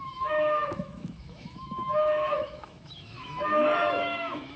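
Cattle mooing: three drawn-out calls about a second and a half apart, each rising at the start, the third longest and loudest.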